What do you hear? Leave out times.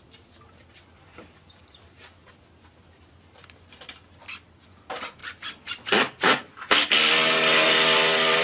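Handheld power tool working wood in short runs. It starts with a quick series of sharp knocks.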